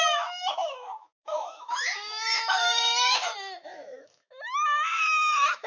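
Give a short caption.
A child crying and wailing in long, high cries that rise and fall in pitch, in three bouts broken by brief gaps.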